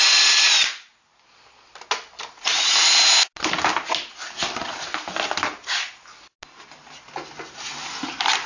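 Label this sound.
impact driver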